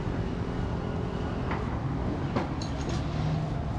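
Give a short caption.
Street traffic: a steady rumble of motorbikes and cars passing on the road.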